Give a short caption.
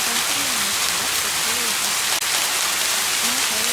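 Steady rain, an even hiss with no breaks, with a faint voice murmuring quietly beneath it.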